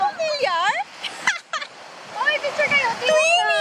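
High voices laughing and calling out in sliding, squealing tones, with small waves washing on the shore in the quieter gap between them.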